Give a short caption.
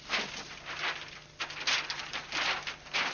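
A large paper map being unfolded and spread out on a desk.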